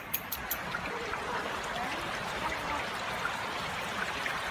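Creek water running over rocks, a steady rushing. A quick run of light ticks comes in the first half-second.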